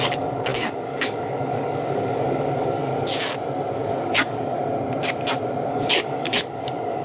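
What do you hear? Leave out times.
Duct tape pulled off the roll in about a dozen short ripping bursts and wrapped around the neck of a steel spelter socket. Under it runs a steady shop hum.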